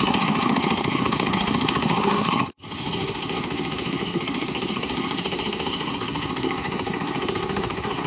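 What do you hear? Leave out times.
Small engine of a turtle tiller (floating hand tractor) running steadily under load as it churns through flooded paddy mud.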